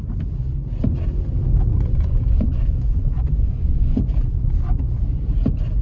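Kia Stinger driving slowly over snow, heard from inside the cabin: a steady low engine and road rumble. A light knock comes about every second and a half from the windshield wipers.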